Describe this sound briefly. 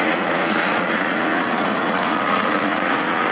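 Several small Fiat race-car engines running hard around a dirt track, their pitch rising and falling as they accelerate and change gear.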